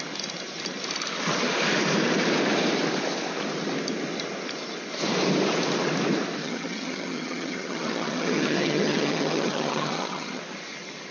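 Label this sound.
waves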